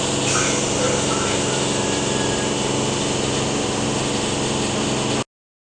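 Steady hum of a stationary double-deck suburban electric train standing at the platform with its doors open, its onboard equipment running with a steady low hum and many even overtones. About five and a half seconds in the sound cuts off to dead silence for about a second.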